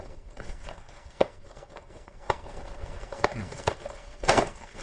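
A cardboard and plastic toy box being opened by hand: a string of sharp clicks, scrapes and crinkles of packaging, the loudest a crackling burst about four and a half seconds in.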